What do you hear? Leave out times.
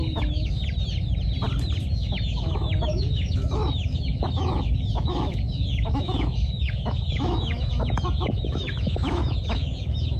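A flock of chickens, hens and half-grown chicks, calling while foraging. There are many short, high, downward-sliding peeps throughout, with lower hen clucks now and then, over a steady low rumble.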